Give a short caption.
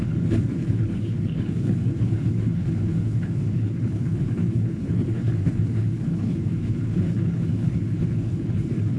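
Steady low rumble of engine and airflow noise inside the passenger cabin of a Boeing 777-200ER airliner descending on approach.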